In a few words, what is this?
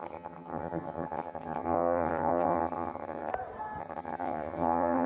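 slogan shouting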